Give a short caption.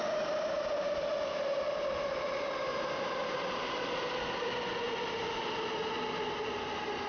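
Tsukuba Express TX-1000 series electric train braking into an underground station. Its motor whine falls steadily in pitch over running and rail noise, and fades as the train comes to a stop.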